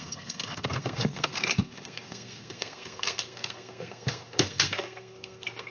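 Coming in at a front door: a run of irregular clicks, knocks and shuffles from the door, its latch and footsteps in the entryway. A faint steady hum joins about one and a half seconds in.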